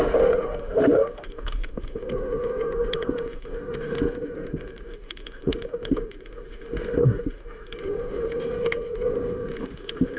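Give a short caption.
Muffled underwater sound heard through a waterproof camera housing: a steady low hum with water movement and scattered sharp clicks.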